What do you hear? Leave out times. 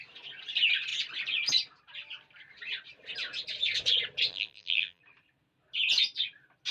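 Budgerigars chattering and warbling in fast runs of chirps, with a few short pauses between bouts.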